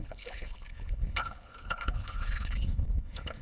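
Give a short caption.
Water splashing and trickling as a fishing magnet and its rope are hauled out of the water with a scrap-iron catch, with a few sharp clicks and a steady low rumble underneath.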